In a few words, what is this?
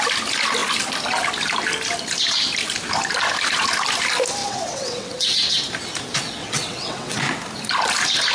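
water splashing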